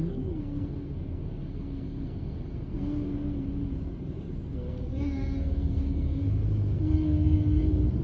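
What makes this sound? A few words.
car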